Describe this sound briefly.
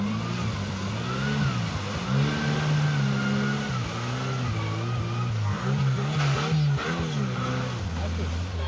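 Off-road competition vehicle's engine revving hard, its pitch climbing and falling again and again as the vehicle works through a mud pit.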